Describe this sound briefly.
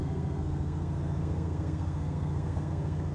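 2006 Ducati Monster 620's air-cooled L-twin engine under way on the road.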